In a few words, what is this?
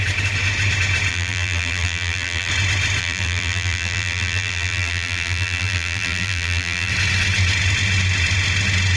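snowmobile engine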